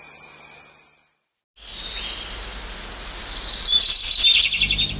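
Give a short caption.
Nature ambience.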